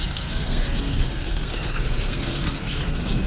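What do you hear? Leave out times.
Water running from a drinking-spring tap in a thin stream, a steady hiss of falling water.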